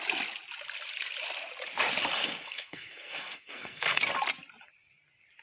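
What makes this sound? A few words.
water splashing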